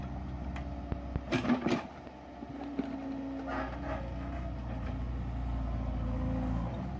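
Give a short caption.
Yanmar B50W wheeled excavator's diesel engine running steadily under hydraulic load while it digs and loads soil. Loud knocks come at intervals.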